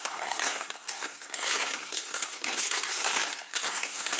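Brown paper bag crinkling and crackling as it is unfolded and opened and hands rummage inside it, an irregular run of rustles and small clicks.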